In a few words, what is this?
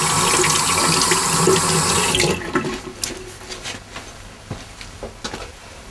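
running water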